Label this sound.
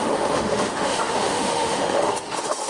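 roll-up door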